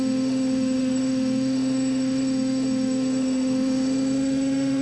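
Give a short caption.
TBS Discovery Pro quadcopter's electric motors and propellers humming steadily in flight, picked up by the camera mounted on the quad: one unchanging pitch with its overtones.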